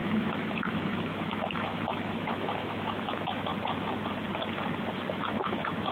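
Two pet rabbits munching broccoli from a bowl: faint, quick, irregular crunches, several a second.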